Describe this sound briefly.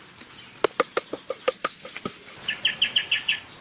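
Forest insect and bird chorus: a steady high-pitched insect drone with repeated bursts of rapid chirping pulses. The sounds cut in and out abruptly several times.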